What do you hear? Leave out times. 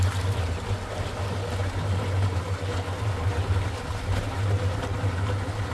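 Water churning and splashing as a submersible pump is test-run in an oil drum, pumping water out through a hose onto gravel. The sound is a steady rush with a low hum underneath.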